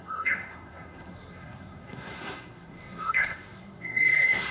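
Birds calling in the background: two short sweeping whistled notes a few seconds apart, then a held whistle near the end. A brief rustling noise comes just before the end and is the loudest sound.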